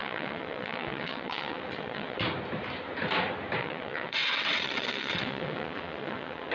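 A series of sharp metallic knocks on steel floor decking, then about a second of loud hissing crackle from an arc-welding arc struck on the deck.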